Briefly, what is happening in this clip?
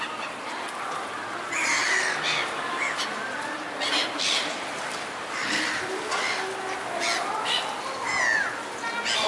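Seagulls calling over and over in short squawks, several birds overlapping.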